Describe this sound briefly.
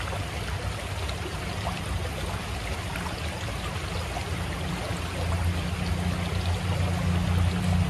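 A shallow stream running steadily over rocks and pebbles.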